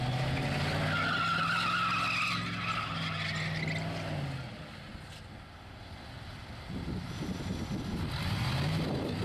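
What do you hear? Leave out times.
Holden VS Commodore V8 doing a burnout: the engine is held at steady high revs in three long stretches, easing off between them, with the rear tyres spinning and squealing.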